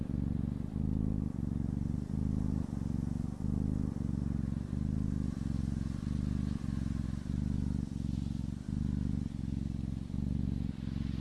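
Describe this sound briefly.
Domestic cat purring close up: a steady low rumble pulsing in an even in-and-out rhythm.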